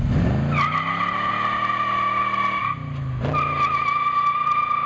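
1967 Pontiac Firebird's built 400 cubic-inch V8 revving hard under acceleration while the rear tires squeal, a steady high squeal. About three seconds in, the engine note falls and the squeal breaks off as the Muncie four-speed is shifted. Then the revs climb and the tires squeal again.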